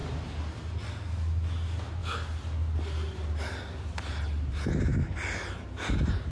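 Heavy, rapid panting breaths close to the microphone, from a person winded by a hard workout. Two loud thumps come about four and a half and five and a half seconds in.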